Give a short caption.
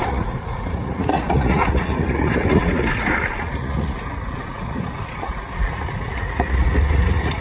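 Jeep Renegade Trailhawk crawling slowly over a steep rock slab and loose stones: engine running at low revs under load, with an uneven rumble and scattered knocks from the tyres and suspension on rock.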